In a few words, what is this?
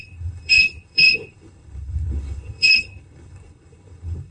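embroidery machine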